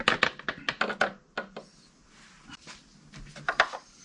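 Plastic oil funnel lifted out of the engine's oil filler neck and the filler cap handled back into place: a quick run of light clicks and knocks in the first second or so, then a few more knocks later.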